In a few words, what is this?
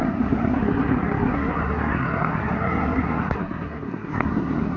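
tractor engine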